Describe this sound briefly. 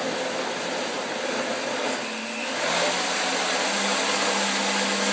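Countertop blender puréeing a thick cauliflower and roasted red pepper dip.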